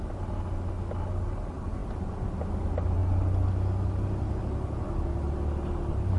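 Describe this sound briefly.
Low, steady rumble of a 2012 Chevrolet conversion van driving along, heard from inside the cab.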